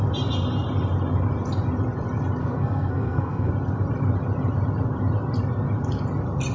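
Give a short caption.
Steady low background hum.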